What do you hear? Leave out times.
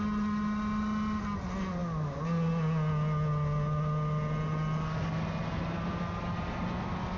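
Yamaha KT100 single-cylinder two-stroke kart engine running at high revs.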